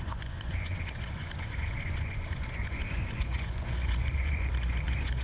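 Semi-truck's engine and drivetrain droning steadily inside the cab while driving on a rain-soaked highway, with the hiss of rain and tyre spray over it.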